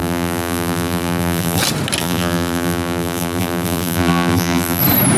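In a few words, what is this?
traffic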